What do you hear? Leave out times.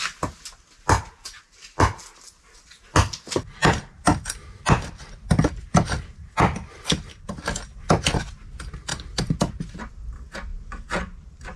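Hand hoe chopping into and scraping earth, heaping soil against the base of a log wall.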